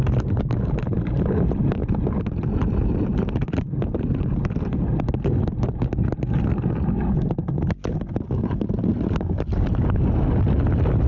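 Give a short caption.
GoPro camera held by its magnet mount on a tine of a fixed-tine harrow and dragged through the soil: continuous scraping and low rumble, with many sharp knocks and clatters as earth and clods hit the camera.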